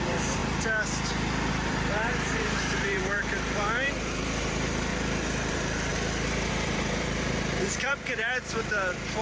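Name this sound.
lawn mower engine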